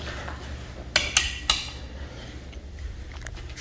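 Wall light switches clicking: three sharp clicks about a third of a second apart, then one more just before the light comes on, over a faint steady low hum.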